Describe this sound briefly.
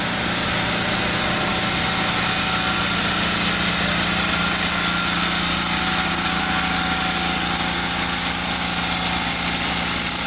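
Snow blower engine running steadily while clearing deep fresh snow, growing gradually louder as the machine comes closer.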